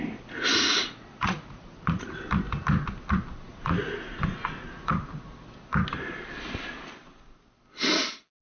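Buttons on a wall thermostat being pressed: a string of faint, sharp plastic clicks, with two short rushing noises, about half a second in and near the end.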